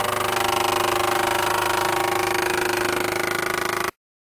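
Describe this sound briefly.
Tippmann A5 paintball marker in a Browning .50 replica shell firing a long full-auto burst.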